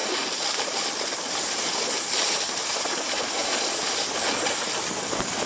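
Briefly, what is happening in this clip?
Steady rushing noise of a snowboard sliding over snow, with wind on the microphone.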